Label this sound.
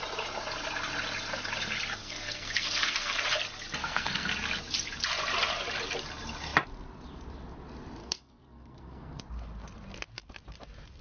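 water tap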